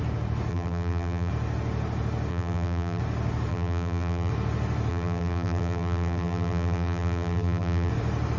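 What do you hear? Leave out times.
Car scrap baler running with a steady hydraulic hum and a high whine.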